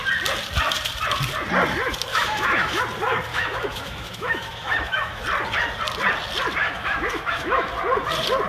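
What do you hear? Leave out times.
American bandog mastiff puppy making dog noises throughout while it grips, shakes and tugs a rag bite toy in a tug game, many short pitched sounds one after another.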